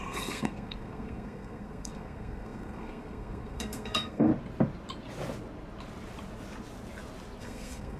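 Tableware being handled: a few light clicks, then a louder knock of a dish or bowl about four and a half seconds in and a smaller one just after, with soft brushing sounds between.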